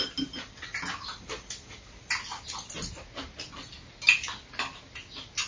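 Two people eating soup: faint, irregular mouth smacks and chewing with light clicks of metal chopsticks and spoons against the bowls, the sharpest click a little before four and a half seconds in.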